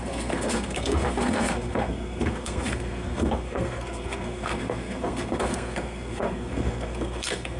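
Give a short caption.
A punched stiff-paper card is worked into the card slot of a card-type vacuum-tube tester, making irregular scraping rustles and short sharp clicks as it is pushed and seated. The slot is tight, so the card goes in with several separate clicks.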